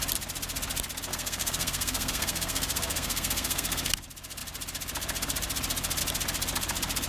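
Tractor engine running steadily at working speed during fertilizer spreading, with a rapid fine ticking over it from fertilizer granules striking the camera housing. The sound dips briefly about four seconds in.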